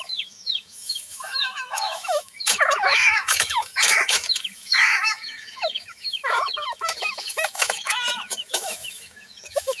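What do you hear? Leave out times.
Grey francolin chicks calling with short, repeated clucking notes, mixed with many sharp clicks.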